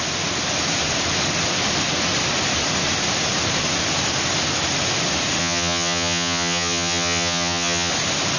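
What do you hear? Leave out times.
Waterfall pouring into a rocky plunge pool.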